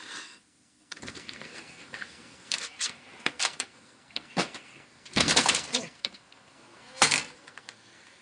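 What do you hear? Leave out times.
A house's front door and storm door being opened: a run of clicks and knocks from the latch and handle, with two loud bangs of the door.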